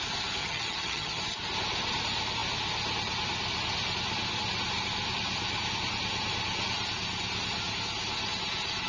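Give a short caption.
Engine-driven assembled bandsaw mill running steadily while a plank of salam wood is fed through the blade.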